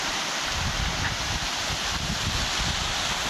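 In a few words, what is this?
dog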